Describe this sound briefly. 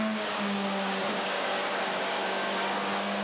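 Toyota Chaser's engine heard from inside the cabin, running hard at speed.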